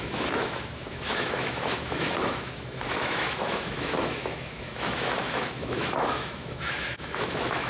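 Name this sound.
martial arts practice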